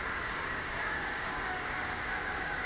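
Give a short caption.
Steady background noise of an ice hockey rink during play, with faint voices from the stands mixed into it.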